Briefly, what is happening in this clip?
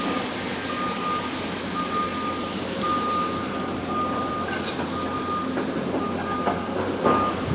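A vehicle's reversing alarm beeping.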